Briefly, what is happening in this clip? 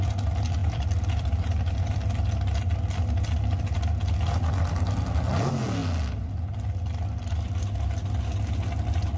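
Loud, steady rumble of drag-racing car engines running.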